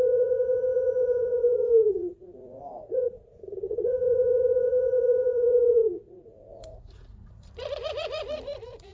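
Barbary dove of the long-voiced 'pelung' strain cooing: two long drawn-out coos, each held at one steady pitch for about two seconds and dipping at the end, each set off by short wavering notes. Near the end comes a quick rattling, laughing run of notes. The title calls it a female calling for a male.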